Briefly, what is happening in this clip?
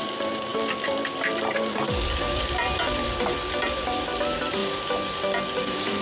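Garlic and onion sizzling in hot oil in a stainless steel pot, with a wooden spatula stirring and clicking against the pot.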